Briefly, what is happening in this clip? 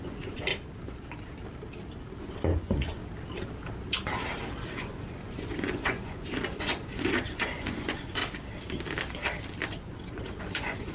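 A person eating seafood-boil food, corn on the cob among it, close to the microphone.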